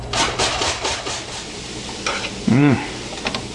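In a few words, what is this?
frying pan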